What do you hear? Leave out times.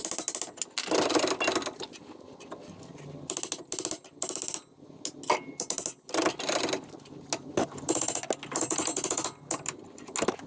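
Hand ratchet wrench clicking as nuts are run down onto the wheel studs to hold a brake drum fitted inside out on the axle.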